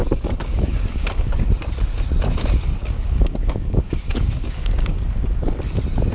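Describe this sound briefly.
Wind buffeting the microphone on a fast mountain-bike descent, with the bike's tyres and frame rattling and knocking over rough trail.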